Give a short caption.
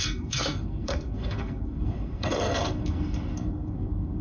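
Metal canning lids and screw bands clinking and clattering against glass quart mason jars as they are handled and set on. It comes as a dozen or so separate sharp clinks at irregular intervals.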